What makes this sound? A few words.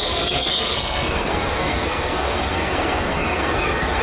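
outdoor ambience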